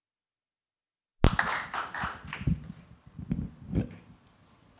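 Dead silence for about a second and a half, then a stage microphone being handled and taken off its stand: a sudden loud bump, a rustle, and a few dull knocks that fade out.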